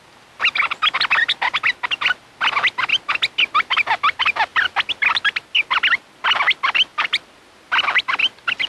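Stripe-throated bulbul giving rapid, harsh chattering calls in dense bursts, with short breaks between runs.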